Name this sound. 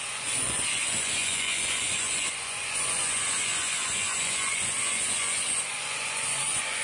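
angle grinder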